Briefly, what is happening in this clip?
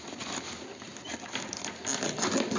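Hands working at the plastic packing tape and cardboard of a parcel box.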